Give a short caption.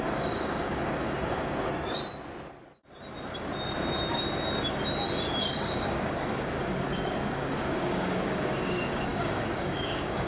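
Diesel engine of a tracked sideboom tractor running steadily under load as the machine crawls along, with scattered high metallic squeals.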